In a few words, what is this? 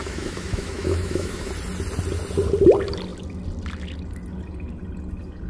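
hiss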